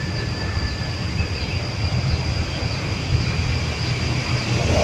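Steady insect drone outdoors: a thin, high, unbroken whine with a fainter lower one, over a low rumble that grows louder near the end.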